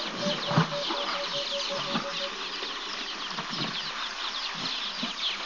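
Dense chorus of high chirping from birds and insects, with a low note repeated about four times a second that stops about two seconds in.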